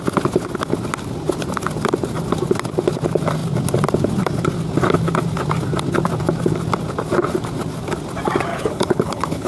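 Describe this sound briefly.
White plastic scoop pressing and scraping fishing-bait dough against a plastic basin, making many short, irregular knocks and taps.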